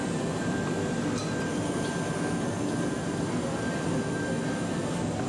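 Steady mechanical rumble of machinery running in a large exhibition hall, with a thin high tone coming and going.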